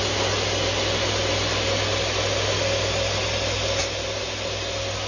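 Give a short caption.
TANK single-head 355 mm aluminium cutting saw running at speed, its induction motor and blade giving a steady hum with a higher whine.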